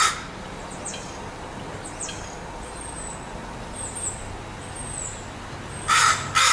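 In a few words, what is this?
crow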